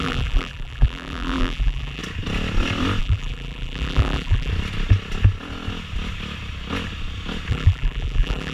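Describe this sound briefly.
Dirt bike engine revving up and down as the bike is ridden hard over a rough trail, with clattering and wind buffeting on the bike-mounted microphone.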